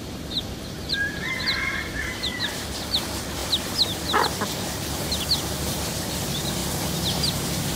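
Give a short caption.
Baby chicks peeping: many short, high, falling cheeps in a rapid, overlapping stream.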